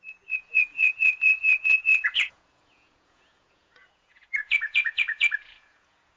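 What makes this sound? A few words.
bird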